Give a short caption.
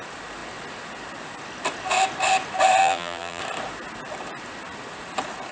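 PowerBook G4's slot-loading optical drive spinning up and seeking on the install DVD at boot, in short whirring bursts.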